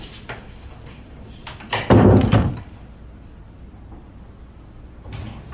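A bathroom door: one loud thud of the door about one and a half seconds in, and a softer door sound near the end.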